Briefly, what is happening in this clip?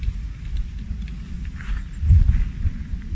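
Wind buffeting the microphone with a steady low rumble and gusts.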